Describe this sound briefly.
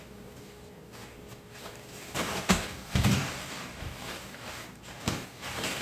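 Cats moving about and playing.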